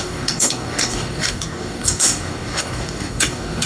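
Close-up eating sounds: scattered short, sharp mouth clicks and chewing, the loudest click about two seconds in.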